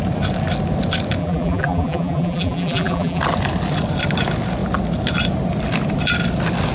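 A cat and a raccoon dog chewing food, heard as irregular crisp crunches over a steady low background rumble.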